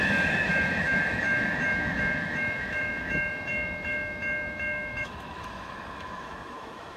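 Freight train rolling away, its rumble fading, under a railway crossing's warning bell ringing in quick repeated strokes. The bell stops suddenly about five seconds in as the crossing clears.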